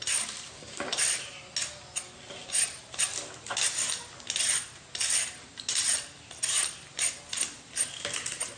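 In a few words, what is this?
vegetable peeler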